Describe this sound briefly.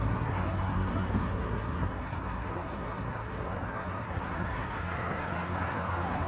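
Red railway locomotives running light, approaching and passing on the line with a steady low hum of their motors.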